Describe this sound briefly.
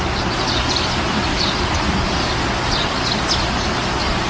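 Outdoor ambience of small birds chirping over a steady background hiss: many short, high chirps throughout.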